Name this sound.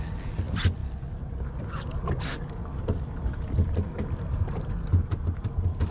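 wind noise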